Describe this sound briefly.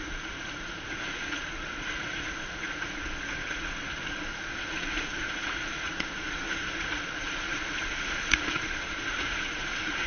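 Steady rush of fast river whitewater around a kayak running rapids at high water, with paddle splashes.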